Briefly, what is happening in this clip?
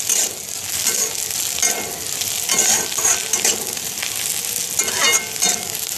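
Sliced onions and green chillies frying in hot oil in a metal wok, sizzling with many sharp crackles and clicks.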